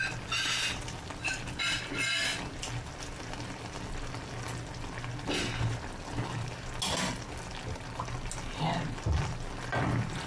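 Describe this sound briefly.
Cooking utensils scraping and knocking against a frying pan as sautéed chayote and spring onions are stirred, in short strokes at irregular intervals.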